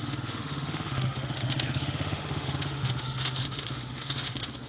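A small engine running steadily, with a few light clicks.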